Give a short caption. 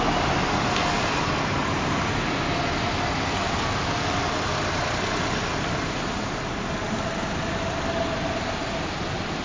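Steady road-traffic noise of cars passing on a nearby street, with no engine running close by.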